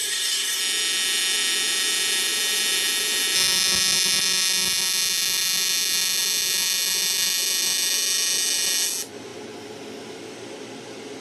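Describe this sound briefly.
AC TIG welding arc buzzing steadily as an aluminum elbow is welded onto an intercooler end tank.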